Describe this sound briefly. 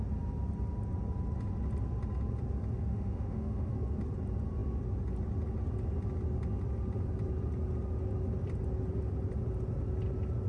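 Cabin noise of a Bombardier CRJ-700 on its takeoff roll and lift-off: the rear-mounted General Electric CF34 turbofans at takeoff thrust over a loud, steady rumble.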